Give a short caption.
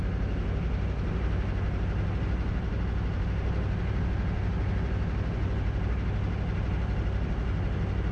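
HMMWV's diesel V8 engine and drivetrain running steadily while driving, heard from inside the cab as a loud, steady low drone.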